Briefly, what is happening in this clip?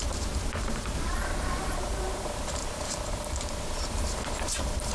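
Light scattered taps, scuffs and rustles of a cat pawing and nosing a plush fried-shrimp cat toy on a hard desktop.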